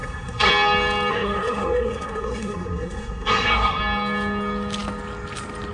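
Church bell tolling: two strikes about three seconds apart, each ringing on and slowly fading.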